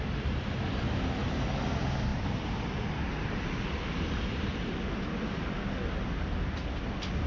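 Street traffic: cars driving past, a steady rumble of engines and tyres.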